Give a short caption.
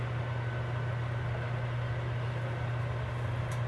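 Stove exhaust fan running steadily: a constant low hum with rushing air.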